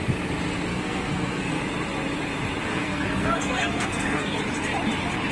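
A motor vehicle engine idling with a steady low hum, with faint voices in the background.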